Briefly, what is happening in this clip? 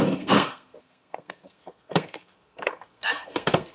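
Cardboard Funko Pop boxes being handled and moved about on a table: a string of light knocks and thunks.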